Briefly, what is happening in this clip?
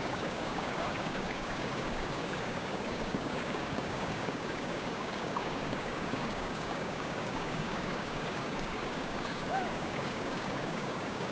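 Steady rush of a fast-flowing river's current.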